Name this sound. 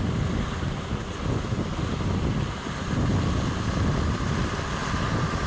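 truck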